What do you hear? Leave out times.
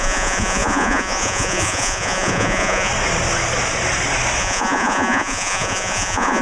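Several 1/8-scale RC buggy nitro engines running together as the cars lap the track to warm up, a steady high-pitched drone.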